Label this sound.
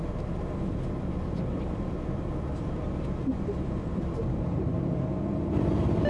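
passing train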